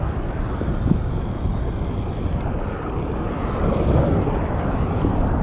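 Wind buffeting the microphone of a chest-mounted camera on a moving BMX bike, a dense rumbling noise that swells a little about four seconds in.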